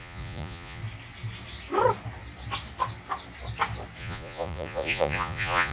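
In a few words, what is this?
animal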